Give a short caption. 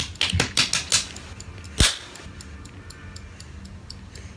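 A phone's countdown timer ticking rapidly and evenly as it runs.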